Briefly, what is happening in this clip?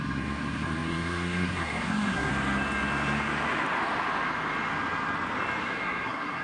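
Road traffic.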